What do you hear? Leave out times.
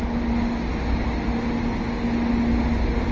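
Distant Shinkansen train moving slowly through its depot, heard as a steady low rumble with a low hum that swells and fades slightly.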